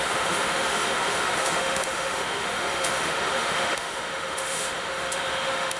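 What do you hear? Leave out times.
Norfolk Southern diesel-electric locomotives running as they roll slowly past, a loud, steady engine sound with a constant whine over it. A few light clicks are heard now and then.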